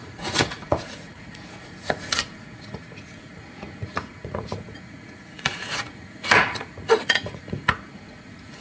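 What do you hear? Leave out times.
Kitchen knife cutting raw potato and carrots on a wooden cutting board: irregular sharp knocks of the blade striking the board.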